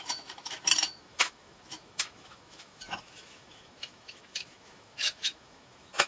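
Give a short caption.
Scattered metal clicks and clinks of the loose iron parts of an old rusty pottery wheel being handled and taken apart.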